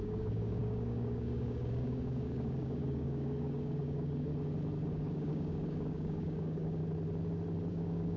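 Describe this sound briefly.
Boat's outboard engine running under way, loud. It holds a steady low pitch.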